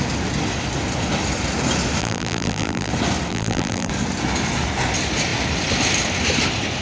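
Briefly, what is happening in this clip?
Freight train of covered goods wagons rolling past.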